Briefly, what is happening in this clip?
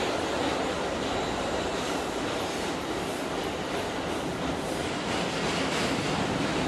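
1964 Budd R32 subway car running through a tunnel, heard from inside the car.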